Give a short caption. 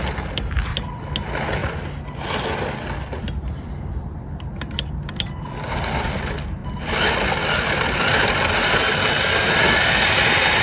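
Tamiya MF-01X RC car's 15-turn HPI brushed electric motor and gears whining as the car accelerates.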